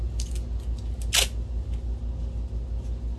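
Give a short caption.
A steady low hum, with a handful of sharp clicks standing out above it.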